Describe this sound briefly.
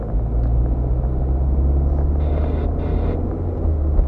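Steady engine and tyre rumble inside a moving car's cabin, with a few light knocks and clicks from the road and interior.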